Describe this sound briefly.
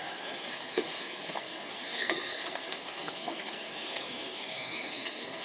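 Steady high-pitched chorus of forest insects, with scattered sharp clicks and a few short chirps.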